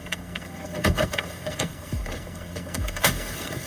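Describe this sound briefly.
Plastic centre-console trim being handled and clipped back into place: scattered rustles and small clicks.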